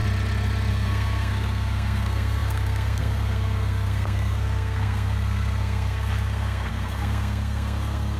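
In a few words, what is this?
van engine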